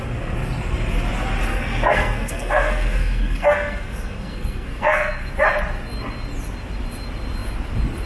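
A dog barking in short single barks, about five of them between one and a half and five and a half seconds in, over a low steady rumble of street noise.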